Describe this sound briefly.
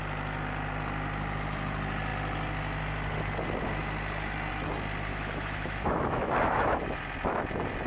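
John Deere 970 compact tractor's three-cylinder diesel engine running steadily at idle.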